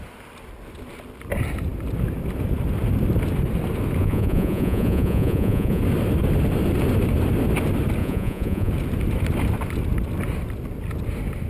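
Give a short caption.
Wind buffeting the camera's microphone together with the rumble of a mountain bike's knobby tyres on a dirt singletrack descent.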